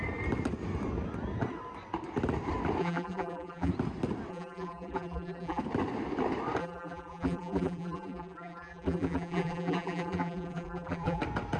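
Fireworks display: sharp bangs and crackles from aerial shells and comets going off at irregular intervals, coming more thickly in the second half.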